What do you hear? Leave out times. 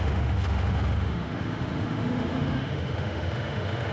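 A modified open-top jeep's engine running as it drives slowly.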